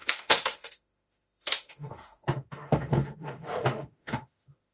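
Irregular short clicks and knocks: a cluster in the first second, then a longer scattered run from about two seconds in until past four seconds.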